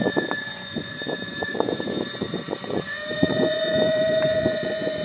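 Small electric water pump running with a steady whine that steps up slightly in pitch and gets louder about two and a half seconds in, with irregular gurgling of water in the hose.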